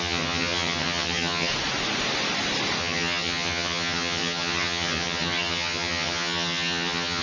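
A steady, even hiss with no distinct events. A low hum comes in about six and a half seconds in.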